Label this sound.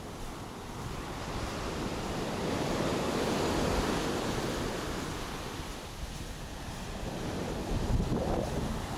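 surf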